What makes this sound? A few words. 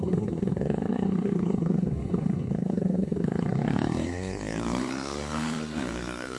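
motorcycle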